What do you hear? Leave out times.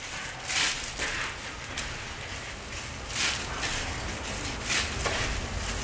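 Gloved hand raking and sifting through Hollywood Wyoming unscented bentonite clumping cat litter.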